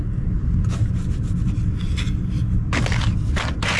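Cardboard matchboxes and paper matchbooks being handled and rummaged through in a metal tin: a series of short rustles, scrapes and light clatters, busier in the second half.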